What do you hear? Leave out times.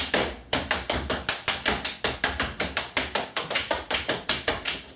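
Two tap dancers' metal-plated tap shoes striking a wooden stage in fast, continuous rhythmic patterns of sharp clicks.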